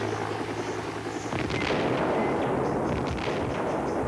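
A helicopter drones until about one and a half seconds in, when a detonation breaks in and rumbles on, with sharper cracks around three seconds in. The sound is taken for mortar fire, two detonations.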